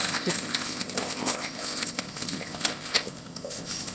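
Hand-twisted pepper mill grinding black peppercorns: a quick, uneven run of small crunching clicks.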